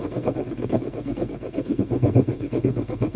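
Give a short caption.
A man imitating a steam locomotive with his mouth.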